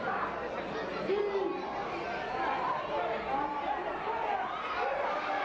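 Arena crowd talking and shouting, many voices overlapping at a steady level.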